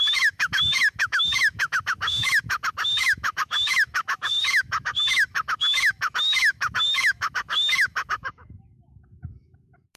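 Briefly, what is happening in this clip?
Gray francolin calling.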